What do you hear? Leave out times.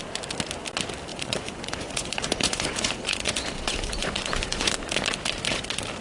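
Wood campfire crackling and popping.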